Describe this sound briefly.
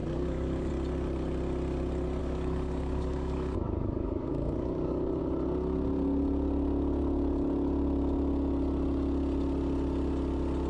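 Tillotson 212E single-cylinder four-stroke engine on a Mega Moto 212 minibike, running under throttle while the bike is ridden. The engine note holds steady, with short dips a few times as the throttle is eased and reopened.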